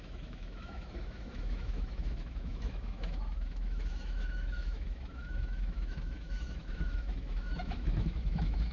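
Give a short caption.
Delivery truck's engine running at low speed while the truck manoeuvres and turns around, heard from inside the cab as a steady low rumble.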